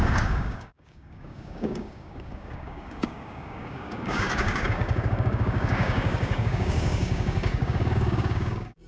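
Motorcycle engine running, in cut-together pieces: a loud stretch that cuts off sharply, a quieter stretch with a couple of faint clicks, then a steady pulsing engine sound from about halfway that cuts off just before the end.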